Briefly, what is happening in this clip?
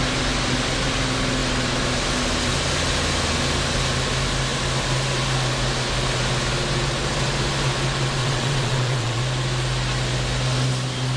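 Volvo B20 four-cylinder engine with twin Weber 45 carburettors and a freer 2-inch sport exhaust, running on a chassis dyno for a power run.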